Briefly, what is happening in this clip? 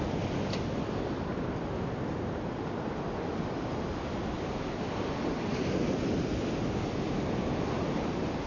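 Sea waves breaking and washing over a rocky reef shore: a steady, loud rush of surf.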